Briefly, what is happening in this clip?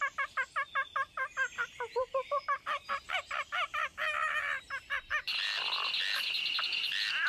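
A string of animal calls.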